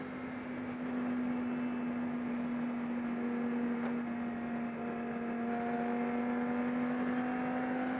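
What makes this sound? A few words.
race car engine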